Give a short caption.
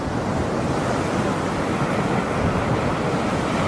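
Waves washing on a sandy shore.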